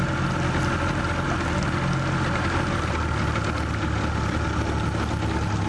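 Motorboat engine running steadily, with a slight change in its deepest note a little after two and a half seconds in.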